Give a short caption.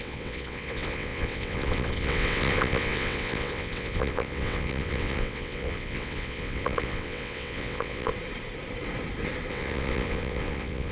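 Gale wind and rushing, breaking seas around a small sailboat running downwind, with occasional sharp knocks.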